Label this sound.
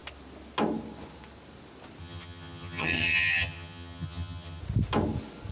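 sheep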